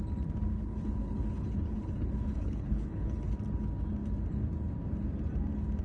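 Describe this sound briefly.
Airbus A320neo's Pratt & Whitney geared turbofan engines at takeoff thrust, heard inside the cabin: a loud, steady rumble with a steady hum and a higher whine over it.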